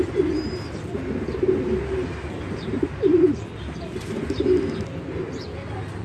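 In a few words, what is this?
pigeon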